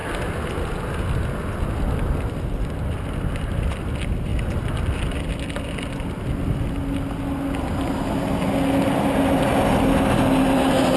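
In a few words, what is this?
vehicle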